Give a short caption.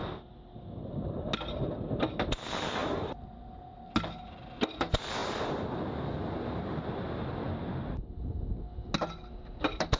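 Several RIM-116 missiles launched from a SeaRAM close-in weapon system on a warship.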